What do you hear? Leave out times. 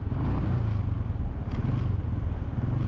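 A vehicle engine running steadily, a continuous low drone as from inside or on a moving vehicle, with faint voices over it.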